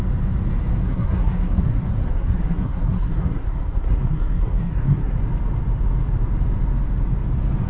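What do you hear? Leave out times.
Steady road, tyre and engine noise heard inside the cabin of a 2024 Toyota Corolla cruising at highway speed, a constant low rumble.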